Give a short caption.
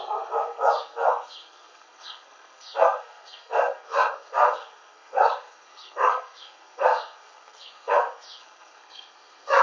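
A dog barking repeatedly.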